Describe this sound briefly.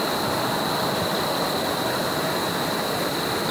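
Outdoor trail ambience.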